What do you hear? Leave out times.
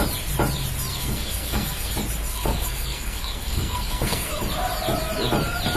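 Chickens clucking faintly.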